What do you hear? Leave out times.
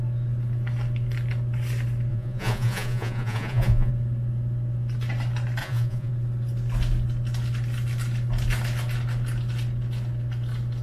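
Small metal hardware, M3 screws and T-nuts, clinking and rattling as it is handled, with rustling.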